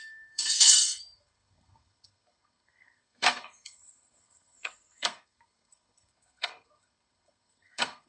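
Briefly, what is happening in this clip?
Kitchen handling noises of plates and cookware.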